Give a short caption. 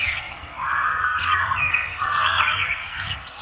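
Many small birds chirping and twittering together.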